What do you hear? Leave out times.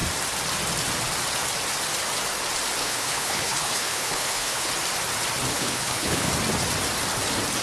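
Steady rain with low rumbles of thunder.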